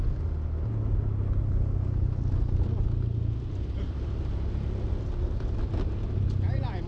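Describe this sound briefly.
Wind buffeting the microphone of a moving camera, mixed with the rolling rumble of inline skate wheels on rough, cracked concrete. The sound is a steady low rumble that swells and dips unevenly.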